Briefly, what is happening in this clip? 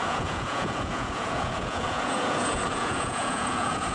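Zürich tram running on street rails, heard through an open window: steady rolling noise of the wheels on the track.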